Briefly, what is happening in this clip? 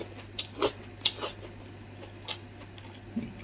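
A person biting and chewing boiled pig meat close to the microphone: scattered short wet smacks and crunches at irregular intervals. A low steady hum runs underneath.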